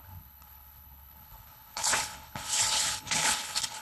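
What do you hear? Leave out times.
Sugarcane stalks being cut with a blade.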